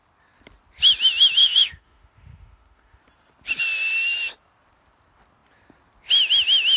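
Three loud whistles about a second apart, each close to a second long: the first and last warble quickly up and down on a high note, the middle one is held on a single steady note.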